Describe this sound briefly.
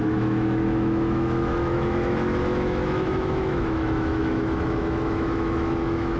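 Stadium Super Truck's V8 racing engine running hard.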